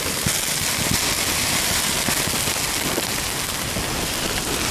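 Burnt BMW plastic motorcycle side case smouldering: a steady hiss with scattered small crackles and pops.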